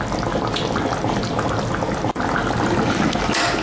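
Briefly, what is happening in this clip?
Rui fish and sweet pumpkin curry simmering in a wok, a steady bubbling sizzle broken by several sharp pops.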